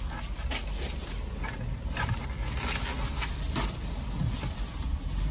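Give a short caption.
Car idling, heard from inside the cabin as a steady low rumble, with several short clicks and rustles of things being handled.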